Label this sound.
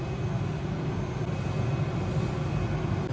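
machinery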